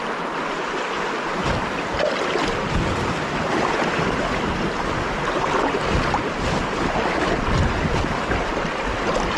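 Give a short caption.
River water running past with a steady rushing hiss, with a few faint knocks.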